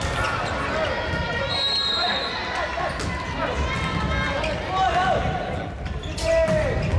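Indoor volleyball rally: the ball is struck with sharp smacks several times, among players' loud shouts and calls.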